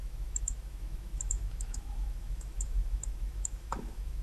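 Computer mouse button clicking about a dozen times, light clicks, many in quick pairs like double-clicks, over a low steady hum. A fuller knock comes about four seconds in.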